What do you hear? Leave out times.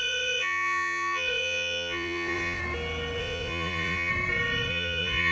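German two-tone emergency-vehicle siren (Martinshorn) sounding its alternating high-low notes.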